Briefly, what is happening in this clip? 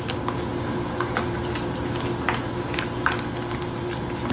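A utensil stirring a thickening cream sauce with mushrooms in a pan on the stove, with short clicks and scrapes against the pan at irregular moments. A steady low hum runs underneath.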